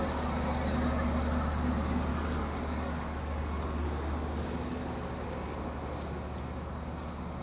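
Engine of a heavy construction vehicle running steadily with a low hum, slowly growing fainter.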